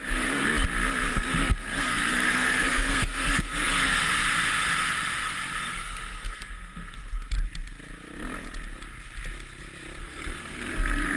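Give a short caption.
Motocross bike engine being raced, heard from the rider's helmet: it revs up hard and eases off in repeated surges, pitch rising and falling through the gears.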